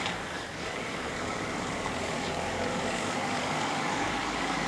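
Road vehicle passing along the street, a steady engine and tyre noise that swells toward the middle and eases off near the end, with a small click about four and a half seconds in.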